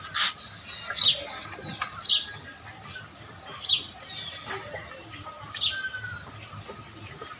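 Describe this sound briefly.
Birds chirping.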